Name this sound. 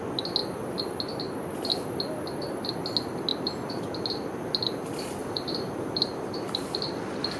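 cricket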